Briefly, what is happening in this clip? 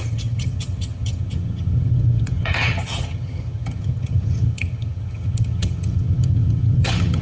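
Small clicks, taps and short scrapes of hands handling parts inside an opened Sony Xperia Z2 as the battery is pressed into the frame.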